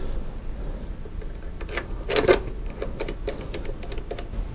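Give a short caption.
Light metallic clicks and rattles of a small hand tool and a bolt being worked into a motorcycle's brake caliper.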